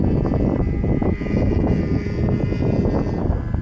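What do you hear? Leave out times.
Engine of a Phoenix Decathlon .46 radio-controlled model airplane running in flight, a faint buzz heard under heavy, gusty wind rumble on the microphone.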